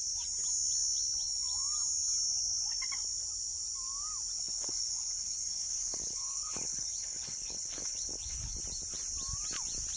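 A steady high-pitched insect drone, with a bird repeating a short up-and-down whistle about every two and a half seconds and quick chirps from other birds.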